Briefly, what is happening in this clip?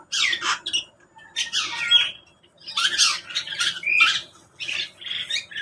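A mixed flock of caged aviary birds, among them lovebirds and ring-necked parakeets, squawking and chirping in overlapping bursts with short pauses between them.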